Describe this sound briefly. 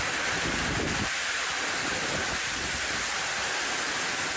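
Heavy wind-driven downpour: a steady dense hiss of rain pouring onto and running off corrugated metal roofs.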